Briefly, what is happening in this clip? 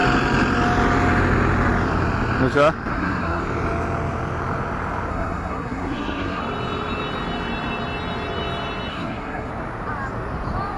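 Compact street sweeper running as it passes close, its rotating front brushes sweeping the paving, with a steady whine over the engine.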